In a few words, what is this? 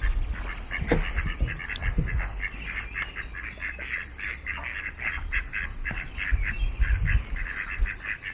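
duck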